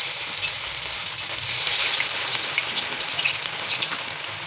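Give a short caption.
Marinated chicken pieces going one by one into well-heated oil in a karahi, sizzling loudly as they deep-fry.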